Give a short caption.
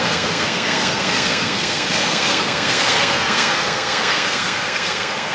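Boeing 737-500's CFM56 turbofan engines running as the jet moves along the runway past the listener.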